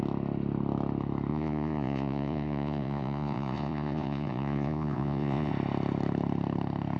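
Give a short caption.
Airbus H145 twin-turbine helicopter approaching to land.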